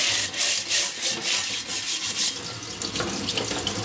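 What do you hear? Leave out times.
Dish brush scrubbing a Tefal OptiGrill non-stick grill plate under a running kitchen tap.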